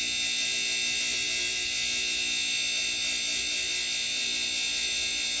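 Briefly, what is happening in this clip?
Darex E90 end mill sharpener's motor and grinding wheel running as an end mill flute is ground: a steady high whine over a lower hum.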